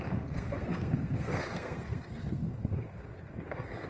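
Wind buffeting the microphone over the wash of choppy water along a Compac 19 sailboat's hull under sail. The wind noise eases a little about three seconds in.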